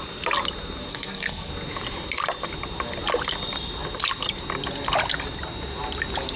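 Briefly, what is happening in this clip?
Water sloshing and splashing in small irregular clicks and slaps, over a steady high-pitched whine, with faint voices in the background.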